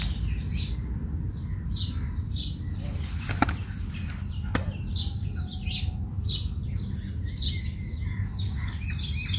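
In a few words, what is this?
bird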